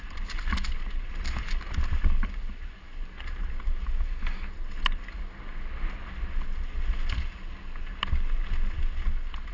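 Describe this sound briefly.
Mountain bike running fast down a rocky forest trail: a steady rumble of wind and tyre noise on the microphone, broken by scattered clicks and knocks as the bike rattles over stones and roots.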